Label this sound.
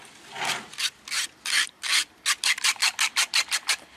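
spoon on sieve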